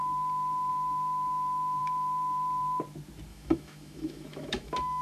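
A steady test tone from the Fidelity 2001 CB radio's speaker, the signal generator's modulation received through the set, cuts off about two and a half seconds in as the squelch closes. After a few clicks it comes back briefly near the end and cuts off again, as the squelch preset is set to its threshold.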